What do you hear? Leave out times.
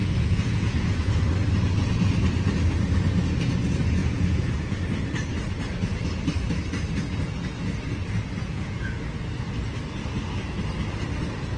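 Freight train cars rolling past at speed.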